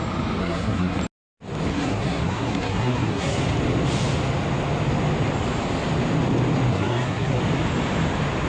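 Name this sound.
traffic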